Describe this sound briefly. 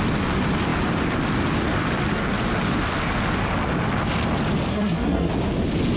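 Steady, loud rushing rumble of wind on the microphone of a handlebar-mounted camera while a fat-tyre electric bike is ridden over snow.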